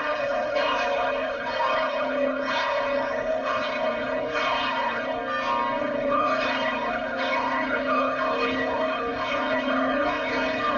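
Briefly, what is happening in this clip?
Church bells pealing continuously, struck in a quick, steady run with their tones overlapping and ringing on.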